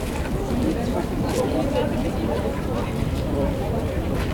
Cherry blossoms in the Japanese garden. May 6, 2022. The entry was made in front of the entrance to the garden.
Центральный федеральный округ, Россия